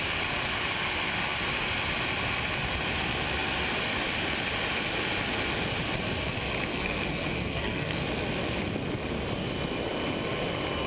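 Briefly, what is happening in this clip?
Radio-controlled helicopter in flight, heard from a camera mounted on it: steady motor and rotor noise with a high whine, mixed with wind rush.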